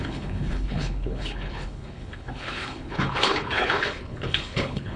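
Close-up eating noises: a drink from a plastic cup, then chewing of fried chicken and other mouth noises, with a few sharp clicks near the end.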